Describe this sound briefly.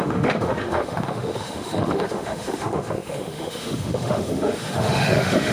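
Road and traffic noise from riding on a moving two-wheeler in city street traffic.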